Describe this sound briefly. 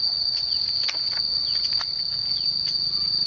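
Insects droning in one steady, unbroken high-pitched tone, with scattered light clicks and knocks over it.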